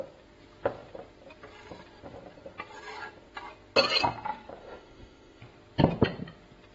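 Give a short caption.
Scattered light knocks and clinks of kitchen handling: a knife tapping and scraping on a wooden cutting board as sliced onion goes into a ceramic bowl, and ceramic dishes set down on the counter.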